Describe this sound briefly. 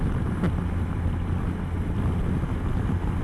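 Steady wind rush and low engine drone at highway speed on a Can-Am Spyder F3 three-wheeled motorcycle with its Rotax 1330 inline-triple, picked up by a helmet-mounted microphone.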